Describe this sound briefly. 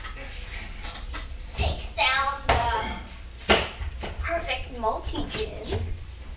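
A child speaking indistinctly, in short bits.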